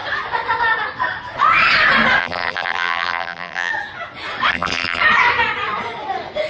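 Laughter with high squeals, in two loud bursts about one and a half and four and a half seconds in, fading between them.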